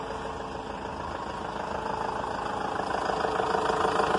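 Renault G9U 2.5 dCi four-cylinder turbodiesel idling steadily at about 800–900 rpm, freshly rebuilt with new crankshaft, bearings, rings, connecting rods and cylinder head. Its rapid diesel clatter grows louder over the last couple of seconds as the open engine bay is neared.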